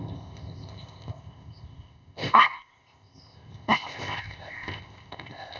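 A German Shorthaired Pointer–Chihuahua mix barking as it runs: one loud, sharp bark about two seconds in and a second bark about three and a half seconds in. Under the barks is the steady rustle of bicycle tyres on a gravel path.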